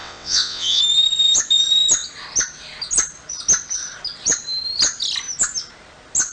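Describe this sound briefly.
Golden lion tamarins calling: a rapid string of high chirps and squeaks.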